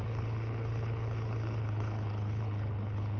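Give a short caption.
Kawasaki KLR650's single-cylinder four-stroke engine running at a steady cruise, a constant low drone that holds one pitch throughout.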